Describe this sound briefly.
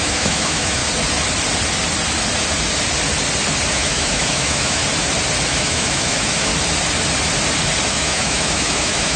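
A steady, even hiss that is strongest in the high range and holds at one level throughout, with no distinct clicks, calls or other events.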